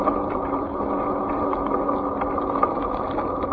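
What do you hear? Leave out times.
Steady rushing, rattling noise from a camera moving along a paved sidewalk, building gradually.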